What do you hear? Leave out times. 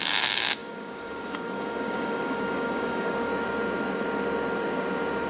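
Arc welding on a steel snowblower frame.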